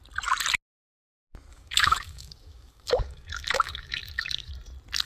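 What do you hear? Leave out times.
Wet mud squelching and shallow water splashing and dripping as hands dig and scoop around a stranded fish, in irregular bursts over a faint low rumble.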